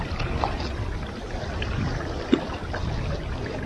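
Small waves lapping and splashing against a rocky shoreline, with wind rumbling on the microphone.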